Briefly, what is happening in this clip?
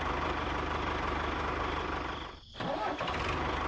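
Engine sound of a miniature tractor in two stretches.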